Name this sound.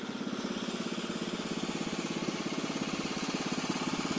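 tractor engine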